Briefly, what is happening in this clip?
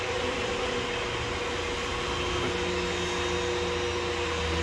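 KUHN vertical twin-auger feed mixer running with a round bale of hay in the tub, the augers churning and breaking the bale apart.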